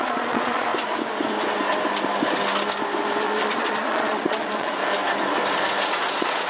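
Peugeot 205 rally car's engine heard from inside the cockpit, holding a steady note under a constant throttle, with road noise and frequent short rattles and clicks from the car. The throttle is being worked by the co-driver pulling a string, the accelerator cable having broken.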